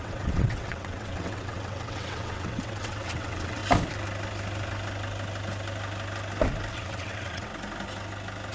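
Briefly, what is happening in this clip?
Toyota Hilux pickup's engine idling.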